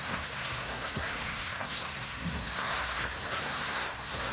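Lake water sloshing and lapping in and around a half-sunk motorboat, a steady watery wash that swells and fades every second or so.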